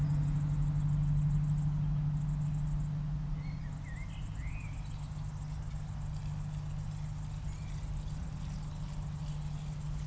Sootbörn, Hamburg Niendorf - airport runway, quiet ambience
Hamburg Niendorf, surprisingly quiet summer evening ambience at the edge of the runway of Hamburg airport, probably because aircrafts depart and descend from an alternative runway because of wind conditions. Muscle car is passing by at the end of the recording. Short soundwalk with artist colleagues from the Kleine Gesellschaft für Kunst und Kultur, Hamburg
(Tascam DR100Mk3, DPA4060)